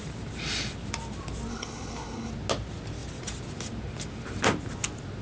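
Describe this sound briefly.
Baseball cards being handled.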